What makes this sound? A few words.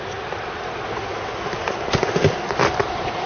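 cat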